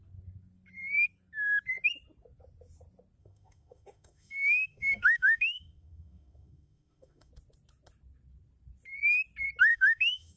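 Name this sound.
shama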